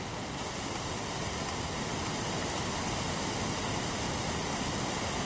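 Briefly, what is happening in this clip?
A creek in flood, its swollen whitewater rushing past in a loud, steady, unbroken rush.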